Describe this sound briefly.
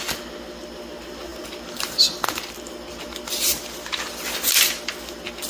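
Thin Bible pages being leafed through by hand: a series of short papery rustles and flicks, about eight in all.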